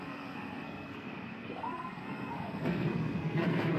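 Electric pallet jack driving out of a truck trailer. Its motor whine rises and falls once about halfway through. From about three seconds in, its wheels rumble and rattle more loudly across the steel dock plate.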